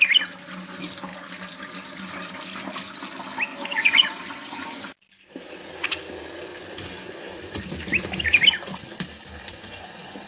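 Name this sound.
bird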